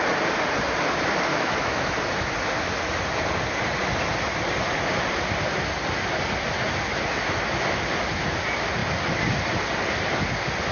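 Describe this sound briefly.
River water rushing steadily over a low weir of stone blocks, spilling in a white cascade into the pool below.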